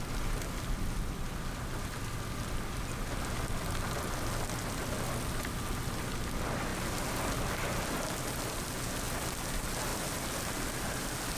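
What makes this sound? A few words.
rain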